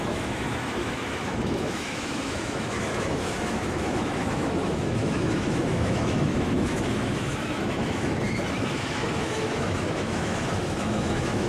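Freight train of tank cars rolling past, a steady loud rumble of steel wheels on rail with clickety-clack over the joints.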